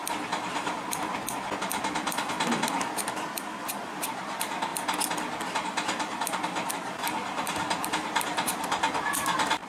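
Small scissors snipping thin plastic sheet in many quick, irregular clicks as a rolled dart cone is trimmed, over a steady background hum. The snipping stops near the end.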